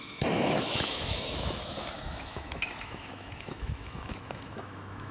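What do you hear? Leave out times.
A 25-shot consumer firework cake ('Easy Does It') firing.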